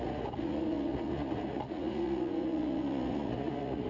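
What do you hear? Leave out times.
1972 Triumph GT6's straight-six race engine at full throttle, heard from inside the cockpit.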